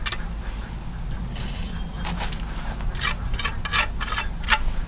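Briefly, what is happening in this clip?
Steel trowel scraping and spreading mortar on bricks in short repeated strokes.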